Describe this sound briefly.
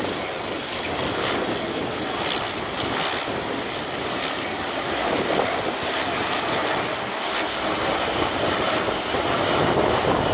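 Four-bladed helicopter's turbine and rotor noise, a steady rushing sound that grows louder as the helicopter comes closer and drops low over the airfield.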